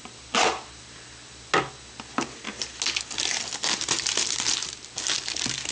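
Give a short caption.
A cardboard trading-card blaster box being opened by hand.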